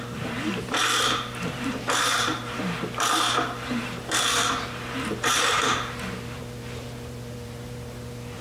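Ratchet wrench clicking in six strokes about a second apart as it turns a Triumph TR6 straight-six's crankshaft by hand, bringing the first cylinder to top dead centre on its firing stroke. The strokes stop about five and a half seconds in, leaving a steady low hum.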